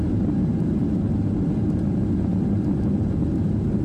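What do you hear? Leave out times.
Cabin noise over the wing of a Boeing 737-800 landing: a steady roar of its CFM56 engines and rushing air with a faint high whine.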